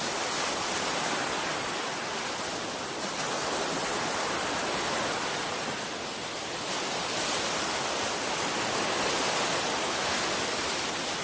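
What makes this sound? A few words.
sea waves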